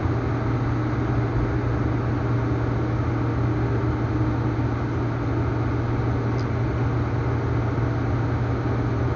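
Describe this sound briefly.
Hino dump truck's diesel engine running steadily while its hydraulic hoist tips the loaded bed.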